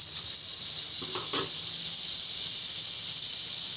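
Butter melting and sizzling in a hot nonstick pot: a steady high hiss.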